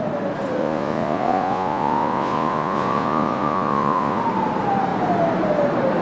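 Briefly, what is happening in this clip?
Emergency vehicle siren in a slow wail.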